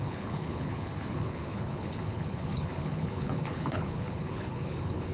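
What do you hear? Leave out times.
Battered banana slices deep-frying in hot oil in a steel wok: steady sizzling and bubbling, with scattered sharp pops and crackles of spitting oil.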